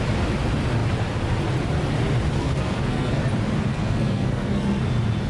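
Steady street traffic: cars and trucks driving past on a busy city road, a continuous low rumble of engines and tyres.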